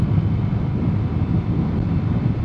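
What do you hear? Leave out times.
Wind buffeting the microphone over the steady running and road noise of a Honda Click scooter under way.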